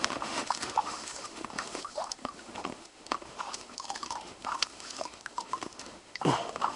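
Water sloshing, trickling and dripping close by, with many small irregular splashes and a louder splash about six seconds in.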